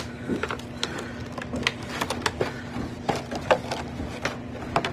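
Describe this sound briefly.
Irregular light clicks and crinkles of Pokémon card packaging and cards being handled and opened.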